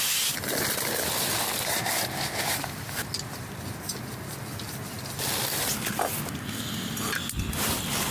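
Snow being scraped and pushed along by a gloved hand, a loud rough rubbing that stops about half a second in. Then scattered clicks and clatter as a small portable gas heater is fitted onto its gas canister, with a few sharp clicks near the end.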